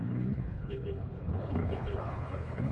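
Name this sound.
motorcycle engine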